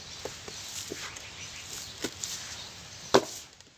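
Lumps of dry charcoal ash and dust crumbling and falling onto a gritty pile, giving a handful of sharp crunching impacts over a soft gritty rustle. The loudest impact comes about three seconds in.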